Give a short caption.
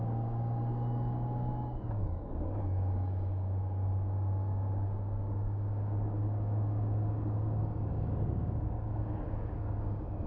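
Touring motorcycle engine pulling under way, with wind rush.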